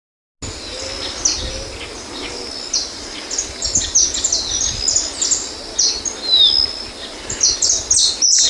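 Wild saffron finch (jilguero) singing from the treetops: a long run of short, high chirps with a few sweeping notes, faint and distant, starting about half a second in.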